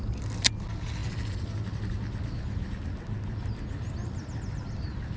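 Steady low outdoor rumble with one sharp click about half a second in. A few faint high chirps follow near the end.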